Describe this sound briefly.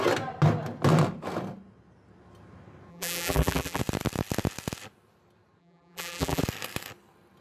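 Stick-welding arc on steel angle iron, crackling and sputtering in several separate bursts with short pauses between.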